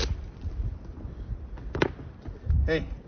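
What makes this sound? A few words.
rustling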